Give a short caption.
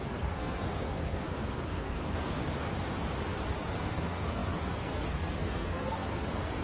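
Indoor standing-wave surf machine: a thin sheet of pumped water rushing steadily up the sloped riding surface, a loud, even, unbroken roar of water.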